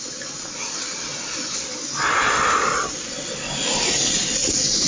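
Hot doenjang jjigae broth sipped from a spoon: a short, breathy slurp about two seconds in, then a softer hiss near the end.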